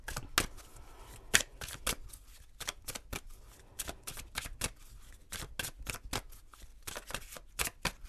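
Tarot cards being shuffled by hand: a quick, irregular run of sharp card clicks, several a second.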